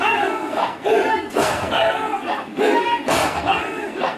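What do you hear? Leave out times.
A crowd of men performing matam.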